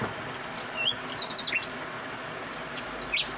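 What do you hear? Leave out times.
Nightingale singing.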